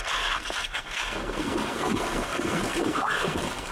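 Quick running footsteps giving way to water splashing and sloshing as someone wades through a shallow creek, with a short rising chirp near the end.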